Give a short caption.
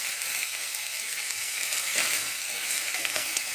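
Sliced ivy gourd and onion sizzling in coconut oil in a metal kadai, stirred with a wooden spatula.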